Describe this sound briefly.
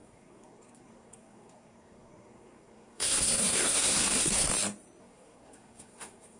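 Electric arc welding in short tack welds.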